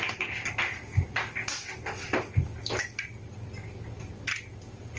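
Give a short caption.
Eggs being cracked against the rim of a ceramic plate and broken open: a string of sharp taps and clicks, with a few heavier knocks, over a steady low hum.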